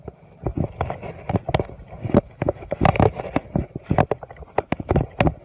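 Footsteps on soft mangrove mud with leaves and fronds brushing past, heard as a run of irregular thumps and knocks, several a second.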